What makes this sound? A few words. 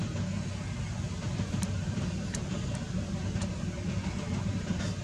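baby monkey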